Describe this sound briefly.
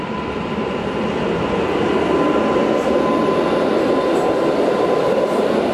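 EN57AL electric multiple unit running past along the platform, its traction motors whining in a steadily rising tone over the growing rumble of wheels on rails.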